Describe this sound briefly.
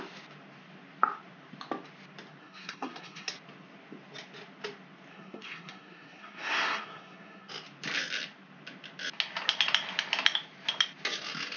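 Scattered metallic clicks and taps as an oil can's spout is worked around the oil points of a 1921 Dalton B4 metal lathe.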